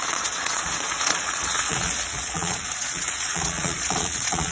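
Soy-vinegar sauce with garlic sizzling and bubbling in hot oil in a nonstick frying pan, a steady crackle, while a silicone spatula stirs it.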